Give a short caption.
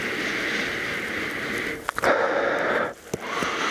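A man breathing in deeply through his nose with his face pressed into an old leather-bound book, smelling it: a run of long, breathy sniffs.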